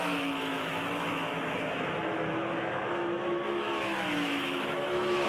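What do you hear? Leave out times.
A pack of 358 sprint cars racing, their 358 cubic-inch V8 engines loud and overlapping, each one rising and falling in pitch again and again as the cars come past.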